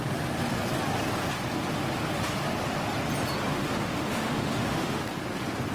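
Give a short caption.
Dense street traffic: many small motorcycle and scooter engines mixed with cars, a steady wash of engine and road noise.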